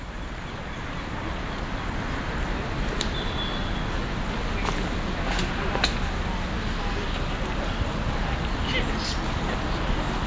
Soundscapes > Nature
Cardiff - Walking From Stone Circle To Otter Statue, Bute Park
City, fieldrecording, Cardiff, Citycentre, urban